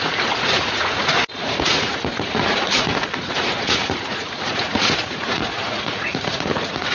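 Rain in dense foliage: a steady hiss with irregular sharp ticks and cracks close by. The sound cuts out for an instant about a second in.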